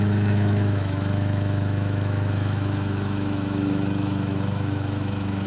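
Walk-behind lawn mower running steadily while being pushed across grass, cutting. Its note drops a little about half a second in and wavers again near the end.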